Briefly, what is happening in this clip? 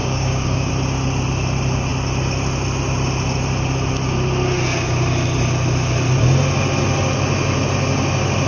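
Farm diesel engine running steadily under load while a stuck tractor is hauled out of mud.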